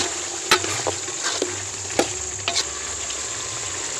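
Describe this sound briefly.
Goat offal curry sizzling and bubbling in a metal kadai.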